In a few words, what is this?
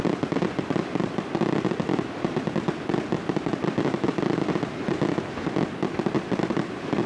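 fireworks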